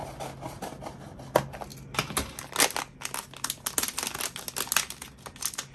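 Blind-box toy packaging being handled and torn open: crinkling plastic and cardboard with irregular sharp crackles, which come much thicker from about two seconds in.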